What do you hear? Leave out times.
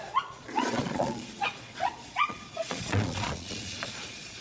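Several dogs barking and yelping in short calls, over and over, with a few dull thumps among them.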